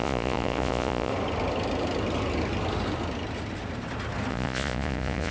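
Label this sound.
tractor engine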